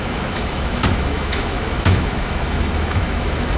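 Computer keyboard keystrokes: three sharp key clacks about a second apart, with fainter key taps between them, over a steady low hum.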